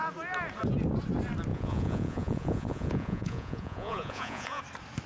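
Football players shouting short calls to each other on the pitch, with wind buffeting the microphone in a loud low rumble for a few seconds. A couple of sharp knocks come about four and a half seconds in.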